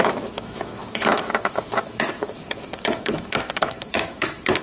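Small plastic Littlest Pet Shop toy figures tapped against a hard tabletop as they are hopped along by hand: a string of sharp irregular clicks that come closer together in the second half.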